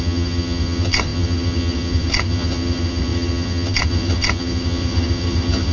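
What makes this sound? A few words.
computer mouse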